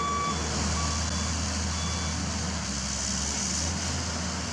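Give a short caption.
Pindad Excava 200 excavator's Deutz six-cylinder diesel engine running steadily under load.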